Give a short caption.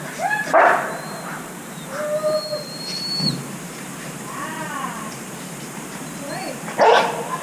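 A dog barking in bursts.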